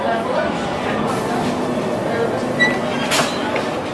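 Busy bakery workroom background: faint voices and a steady noise haze, with a couple of sharp clicks and a short high beep.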